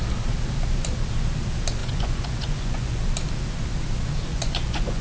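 Scattered clicks from a computer mouse and keyboard, about half a dozen spread out with gaps between them, over a low steady hum.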